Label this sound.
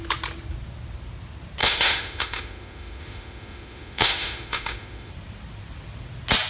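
air pistol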